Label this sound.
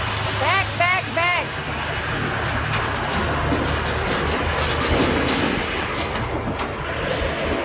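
truck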